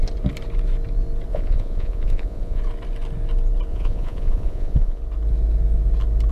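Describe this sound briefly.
Scattered clicks and rattles of fishing tackle being handled as line is let out and a planer board is clipped onto it, over the steady hum of the boat's motor while trolling.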